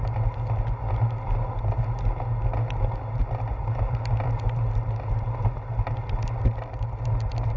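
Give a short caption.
Bicycle riding over wet pavement, heard through a handlebar-mounted action camera: a steady, loud low rumble of road vibration and wind, with frequent light ticks and clicks.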